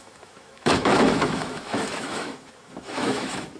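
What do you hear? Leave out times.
A heavy plastic storage tub being slid across a ute's steel tailgate and into the tray.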